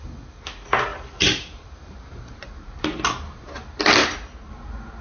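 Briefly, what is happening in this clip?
Small metal hand tools clicking and clattering on a workbench mat as they are put down and picked up: a soldering iron set aside and flush cutters taken up to the wire. The sharp clicks come in three short clusters.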